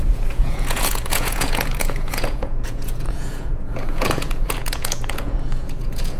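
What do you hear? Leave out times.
Packaging crinkling and rustling as the contents of a miniatures box are handled, in irregular bursts with small knocks.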